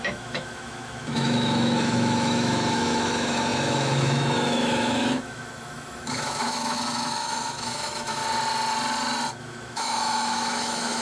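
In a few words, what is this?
wood lathe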